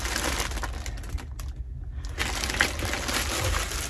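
Crinkling and rustling of bagged packaging as bags of cosmetics are handled and lifted out of a box, with a short lull about one and a half seconds in.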